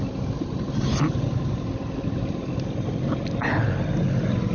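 Small boat's engine running steadily while underway, with water splashing against the hull twice, about a second in and again past the halfway point.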